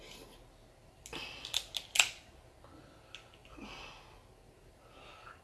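Close-miked eating: a cluster of sharp mouth clicks and smacks while chewing seafood gumbo, loudest a little past one and a half seconds in, with fainter chewing around it.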